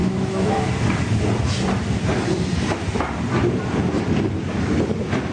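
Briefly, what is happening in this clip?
BR Standard Class 9F steam locomotive No. 92214 running light engine slowly past at close range: a steady clatter of wheels and running gear over the rails, with irregular clanks and clicks.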